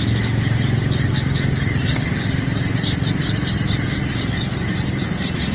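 A flock of gulls calling, many short high cries overlapping, over a steady low rumble of road traffic.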